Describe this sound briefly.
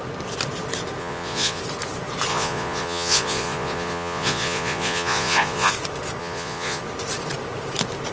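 Paper circles of brown kraft paper being handled: soft rustling, sliding and light taps as the discs are picked up, stacked and set down on a cutting mat, over a faint steady hum.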